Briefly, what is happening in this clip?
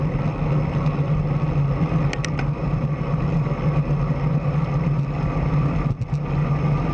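Steady rushing wind and road noise on a bike-mounted action camera's microphone while riding a road bike at speed, a loud low rumble with a faint steady whine above it.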